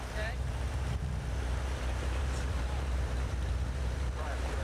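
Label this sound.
airplane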